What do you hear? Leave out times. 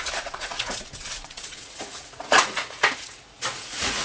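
Foil trading-card pack wrappers crinkling and tearing as packs are handled and ripped open, in irregular crackly bursts.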